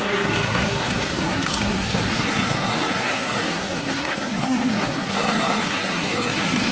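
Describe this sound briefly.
Computerized pattern sewing machine running, its needle stitching steadily through shoe-upper pieces clamped in a template pallet, with a continuous mechanical whir.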